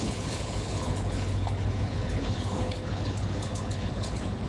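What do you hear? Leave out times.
Diesel freight locomotives rolling slowly past at close range: a steady low engine rumble with the wheels clicking over the rail joints.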